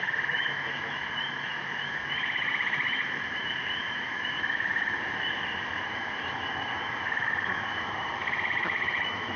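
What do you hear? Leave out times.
Night frog chorus from a swamp: a steady, high-pitched calling chorus.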